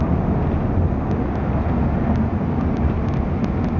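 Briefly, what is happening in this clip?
Steady low rumble of a car driving along a city street, engine and tyre noise with passing traffic, heard from inside the moving car.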